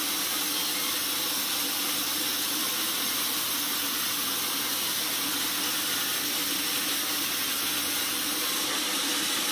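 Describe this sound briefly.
Band sawmill running steadily, its blade sawing lengthwise through a teak log.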